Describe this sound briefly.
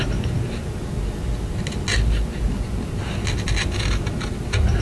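Hand chisel paring the mitered return of a dovetailed box-lid corner against a 45-degree paring jig.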